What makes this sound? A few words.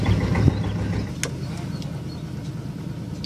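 boat engine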